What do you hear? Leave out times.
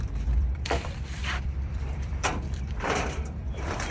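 Cut tree branches and logs being thrown onto a loaded truck tray: wooden clunks and clatters at irregular intervals.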